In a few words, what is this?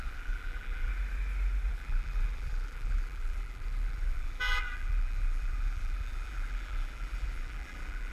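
vehicle horn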